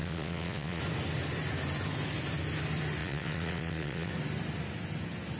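Steady low engine rumble with a faint hiss over it.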